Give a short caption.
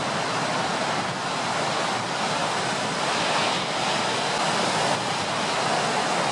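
Stormy sea surf: waves breaking and washing ashore in a continuous rush.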